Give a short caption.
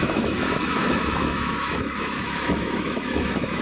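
A motor two-wheeler running along a road.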